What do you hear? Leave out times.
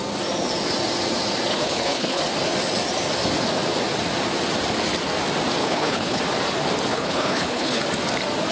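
Steady rushing, hissing noise of a foundry casting floor while molten steel fills a large ring-shaped sand mould for a slag pot casting.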